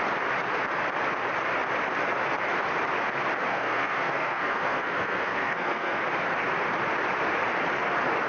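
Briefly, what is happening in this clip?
The last sung chord fades in the church's reverberation.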